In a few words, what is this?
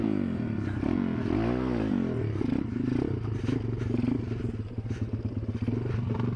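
motorcycle engine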